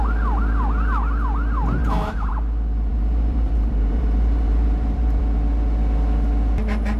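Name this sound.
siren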